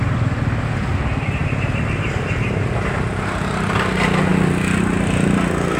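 Road traffic: a steady low engine rumble from passing vehicles. A motorbike engine grows louder about three and a half seconds in as it passes.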